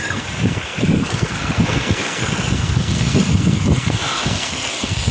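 Wind buffeting the microphone in irregular low gusts over the wash of small waves lapping in shallow sea water. A few faint, short high cries come through.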